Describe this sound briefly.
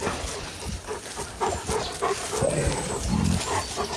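Several large dogs playing.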